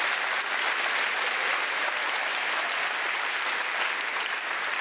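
Audience applauding steadily: many hands clapping at once, filling a large hall.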